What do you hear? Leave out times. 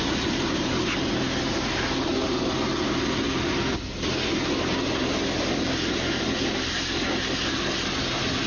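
A car-wash pressure-washer wand sprays a high-pressure jet of water onto chainsaw crankcase parts in a plastic crate, making a loud, steady hiss and spatter.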